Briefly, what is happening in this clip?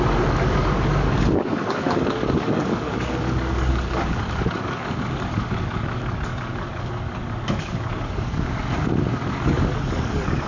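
Heavy diesel dump trucks running.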